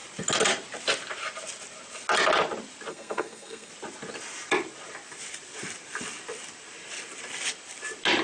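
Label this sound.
hammer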